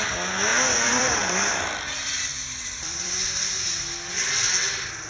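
Snowmobile engine revving hard on a powder hillclimb, its pitch rising and falling under throttle, over a steady hiss. From about halfway through, a steadier engine note takes over.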